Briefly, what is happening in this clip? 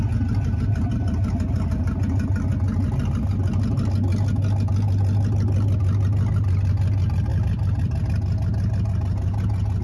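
Volvo Penta 5.7 Gi marine engine, a 350 Vortec V8, idling steadily.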